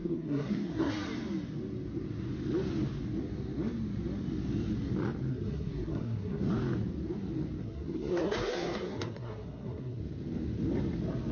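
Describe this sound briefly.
Several high-capacity sport motorcycles revving over and over, engine notes rising and falling in quick, overlapping blips, with crowd voices underneath.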